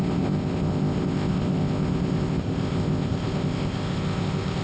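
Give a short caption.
DJI Phantom 2 quadcopter's electric motors and propellers, heard close up from the drone's own camera: a steady buzzing hum with a constant rush of prop wash. The pitch shifts up and down several times as the drone manoeuvres.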